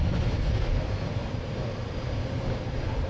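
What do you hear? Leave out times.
BAE Hawk Mk.51A jet trainers' Rolls-Royce Turbomeca Adour turbofans running as the jets move on the ground, a steady jet noise with a high whine.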